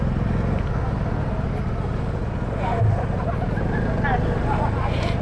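Yamaha FZ25 motorcycle's single-cylinder engine running steadily at low revs as the bike rolls slowly, with a short louder bump about halfway through.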